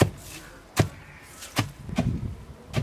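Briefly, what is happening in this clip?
Long wooden pestle pounding fresh neem leaves in a stone mortar, crushing them to a paste.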